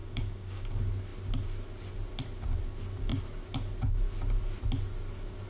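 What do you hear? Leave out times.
Irregular single clicks of a computer mouse and keys, about a dozen over the stretch, over a steady low hum.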